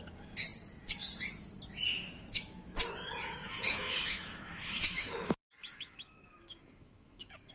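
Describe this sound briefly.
Caged red-rumped parakeets chirping and calling in rapid, high-pitched bursts.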